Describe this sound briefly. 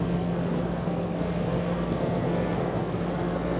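An OSE class 220 (ADtranz DE2000) diesel-electric locomotive pulling a freight train past, its engine droning steadily. After the locomotive has gone by, the tank wagons roll past with the clickety-clack of wheels over rail joints and a faint, thin wheel squeal.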